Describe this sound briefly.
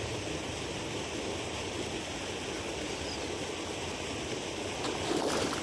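Steady rushing, spraying water from a lake aerator fountain.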